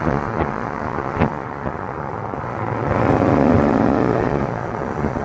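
Motorcycle engine running while riding along a street, under a steady rush of road and wind noise. Two sharp clicks come about half a second in, and the engine grows louder for a second or two about three seconds in.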